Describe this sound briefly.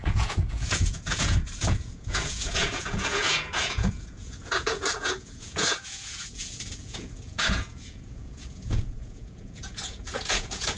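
Irregular clanks, knocks and scraping of steel shelving parts being handled and set in place: the welded upright frames and beams of a Husky four-shelf storage unit.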